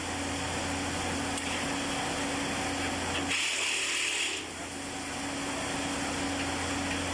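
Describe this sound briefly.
Power tool noise that keeps changing, switching back and forth between a steady low hum and a brighter hiss several times.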